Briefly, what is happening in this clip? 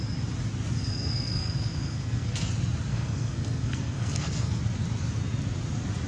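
Steady low outdoor rumble.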